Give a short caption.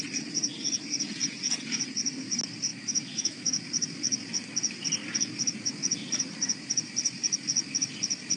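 An insect, cricket-like, chirps in a fast, even, high-pitched pulse over a low steady rumble of noise.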